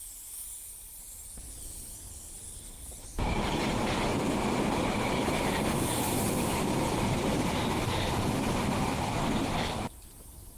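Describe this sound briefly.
Aerosol spray paint can hissing as paint goes onto a train's metal side.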